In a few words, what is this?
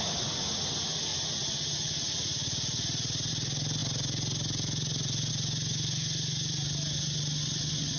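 engine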